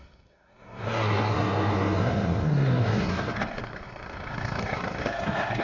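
A lorry's engine running in a steady low hum that drops in pitch about one and a half to two and a half seconds in as the truck slows. Voices of a group of men build up near the end.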